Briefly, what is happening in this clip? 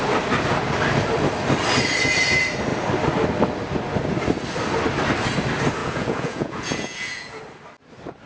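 Norfolk Southern freight train's hopper cars rolling past close by: steel wheels rumbling and clacking on the rails, with high-pitched wheel squeal coming and going several times.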